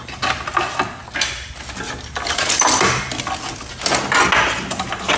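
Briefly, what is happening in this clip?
A burnt car wiring harness being handled and pulled loose: the wires and plastic connectors rustle and clatter against each other and the engine bay in irregular spells.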